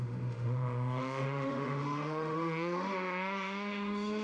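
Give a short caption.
Citroën Saxo rally car's engine revving hard through the gears on a timed course, its pitch climbing in repeated rises and falling sharply where it brakes and turns, several times over.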